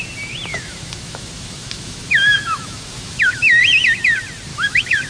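Human whistling in a coded whistled language, an old outlaws' signalling code: short phrases of warbling notes that glide up and down. The phrases come in bursts, louder from about halfway through, and carry words of greeting and welcome between two old friends.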